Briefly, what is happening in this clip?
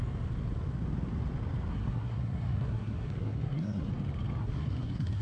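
Steady low rumble of vehicle travel on the road, engine and road noise with no distinct events.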